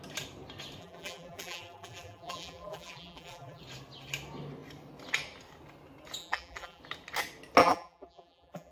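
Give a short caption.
Metal clicks, clinks and knocks of an old chrome washbasin tap's parts being handled and fitted together.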